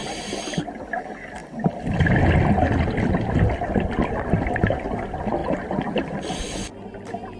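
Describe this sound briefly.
Scuba breathing heard underwater through the camera.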